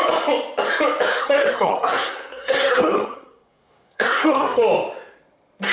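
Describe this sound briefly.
A man coughing and clearing his throat in long fits, with strained vocal sounds.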